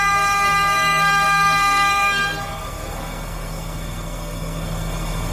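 Diesel passenger train's horn sounding one long steady note that stops about two seconds in. Under it and after it, the train's engine runs with a steady low hum.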